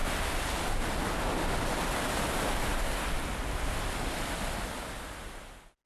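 Open-water wind and sea noise, with gusts rumbling on the microphone; it fades away and cuts to silence about five and a half seconds in.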